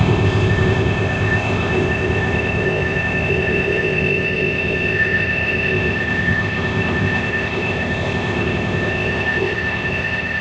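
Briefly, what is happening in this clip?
Freight cars rolling past on a tight curve, steel wheels on rail rumbling steadily while wheel flanges squeal in two steady high tones.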